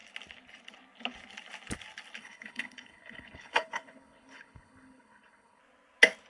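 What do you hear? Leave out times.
Plastic spatula stirring shaving foam and glitter in a glass bowl: faint crackling and squishing.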